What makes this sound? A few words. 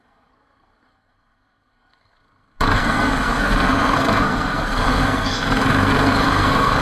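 go-kart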